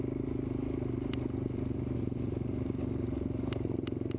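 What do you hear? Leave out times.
Trail motorbike engine running at a steady pace while riding over a rough, rocky dirt road, with scattered sharp clicks and rattles from the loose stones and the bike.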